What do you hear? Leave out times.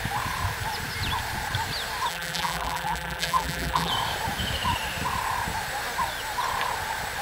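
Bush ambience.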